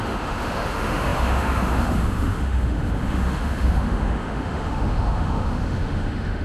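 Street ambience with a car driving by on the road, its tyre and engine noise swelling and fading, over a low wind rumble on the microphone.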